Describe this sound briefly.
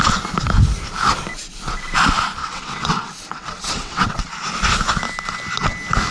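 A small hand digger scraping and scooping damp beach sand in irregular strokes.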